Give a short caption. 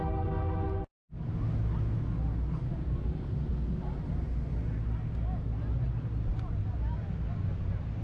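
Steady low outdoor rumble with background crowd chatter.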